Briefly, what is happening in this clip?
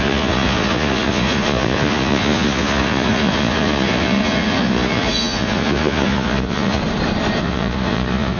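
Loaded crude-oil tank cars of a freight train rolling past close by: a loud, steady rumble and clatter of steel wheels on the rails.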